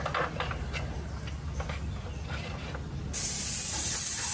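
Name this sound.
paint sprayer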